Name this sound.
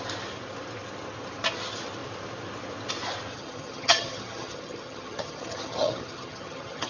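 sauce simmering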